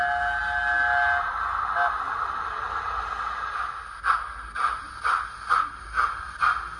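Steam locomotive sounds from a Zimo sound decoder with a P2 steam sound file, played through the small speaker of a Hornby OO gauge W1 model. A whistle ends about a second in and a hiss of steam follows. From about three and a half seconds in come evenly spaced exhaust chuffs, about two a second, as the model sets off.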